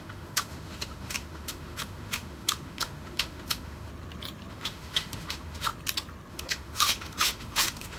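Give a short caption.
Close-miked chewing of spicy instant noodles, with many small wet mouth clicks and smacks.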